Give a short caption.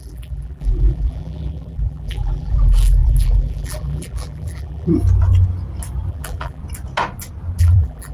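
A person chewing a mouthful of rice and sardines close to the microphone, with many sharp, wet mouth clicks and smacks and soft irregular thumps of chewing.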